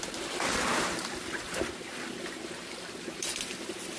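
Small mountain stream trickling over rocks, with a splash of water about half a second in as cabbage is rinsed in a plastic basket in the stream. A brief sharp rustle comes a little past three seconds.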